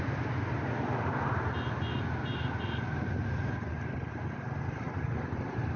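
Steady road and engine noise of a moving vehicle, heard from on board as it drives along. About one and a half seconds in there are four short high beeps.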